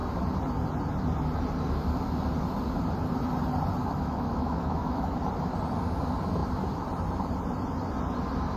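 Steady city street traffic ambience: an even, low rumble of vehicles with no single event standing out.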